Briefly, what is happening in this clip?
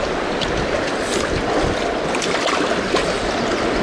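River water running steadily over a shallow, rocky trout-stream bed, with a few brief sharp sounds rising above it.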